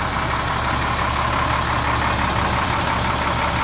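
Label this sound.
truck engine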